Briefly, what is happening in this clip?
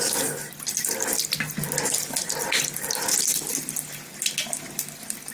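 Thin stream from a bathroom sink tap running into the basin, broken into irregular splashes as a cat paws at the flow.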